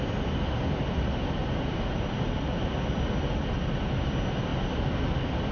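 Airbus A320 cockpit noise on short final: a loud, steady rumble of airflow and engines, with a faint, thin, high steady tone on top.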